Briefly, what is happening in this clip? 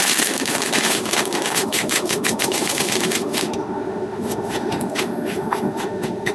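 Fresh broccoli florets being handled in a plastic basin.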